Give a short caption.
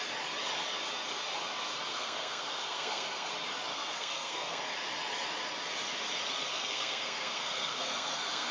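Handheld gas blowtorch burning with a steady, loud hiss as its flame sears the outside of a rib roast.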